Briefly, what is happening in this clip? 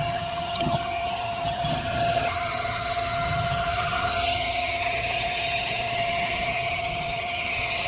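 Brigii M1 handheld mini vacuum cleaner running steadily, its small motor giving a constant whine over a rush of air as it sucks dirt off car carpet and a rubber floor mat.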